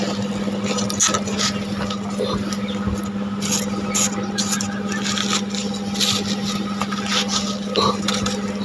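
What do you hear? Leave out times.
Pieces of dried cow-dung cake being broken and handled by hand: faint scratching and crumbling.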